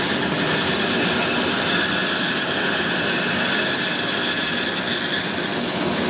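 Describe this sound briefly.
Bandsaw with a 1/4-inch, 6-teeth-per-inch blade running and sawing steadily through thick wood as it cuts a 1.5-inch round dowel out of a board.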